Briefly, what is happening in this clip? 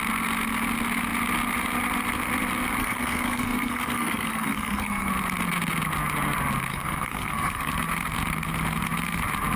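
Racing kart engine heard close up from a camera mounted on the kart, running hard on a lap: its pitch rises steadily along the straights and drops sharply as the driver lifts for corners, several times over.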